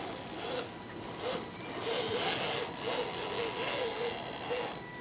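Radio-controlled scale crawler's electric motor and drivetrain whining in short throttle bursts as it climbs a wooden ramp, the pitch wavering with each push.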